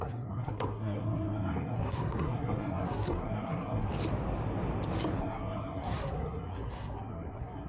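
Chinese cleaver chopping scallions on a wooden chopping board: single sharp knocks about once a second, over a steady low rushing noise.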